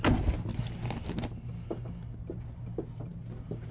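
Cardboard case of card boxes being handled on a table: one loud thump just after the start, then about a second of scraping rustle, then a few faint light clicks.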